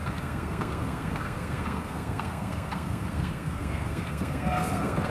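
A horse galloping on grass toward a cross-country fence, its hoofbeats under a steady outdoor rumble on the microphone.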